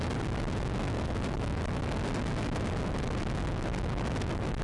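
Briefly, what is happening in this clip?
Motorcycle riding steadily at highway speed: loud, constant wind rushing over the microphone, with the engine droning underneath.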